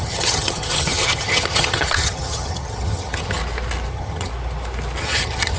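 Paper rustling and crinkling as a folded paper printout is handled and refolded, with a few short crackles, the sharpest about one and a half seconds in and more near the end.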